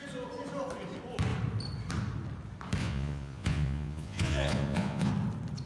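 Basketball being dribbled on a wooden gym floor: about six sharp bounces, roughly one every three-quarters of a second.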